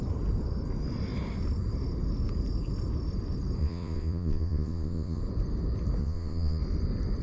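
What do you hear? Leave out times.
Insects singing steadily in the grass with high, thin trills, over a low rumble of outdoor noise.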